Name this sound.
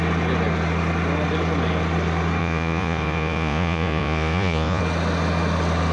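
diesel engine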